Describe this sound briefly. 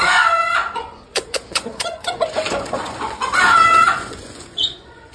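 Domestic chickens just let out of a crate.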